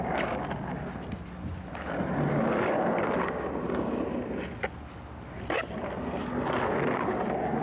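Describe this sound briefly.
Skateboard wheels rolling over a ramp, the rolling noise swelling and fading as the board speeds up and slows.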